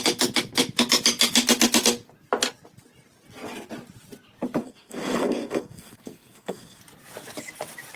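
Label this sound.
mallet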